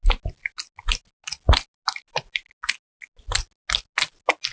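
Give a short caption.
A black-and-white cat lapping water from a plastic bucket.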